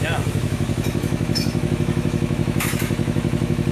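Kawasaki Ninja 250 FI two-cylinder engine idling steadily at about 1,400 rpm, its even firing pulses clearly audible.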